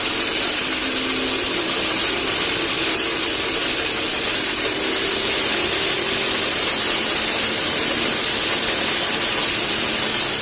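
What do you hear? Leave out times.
Homemade corn cracker built from a biscuit tin and driven by an electric motor, running steadily while it breaks up dried corn kernels: a continuous, high, hiss-like grinding noise.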